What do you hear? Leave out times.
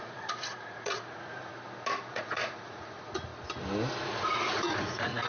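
Chopped onion and garlic sautéing in oil in a stainless steel pot, sizzling.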